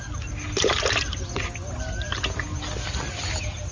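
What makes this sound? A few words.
ambience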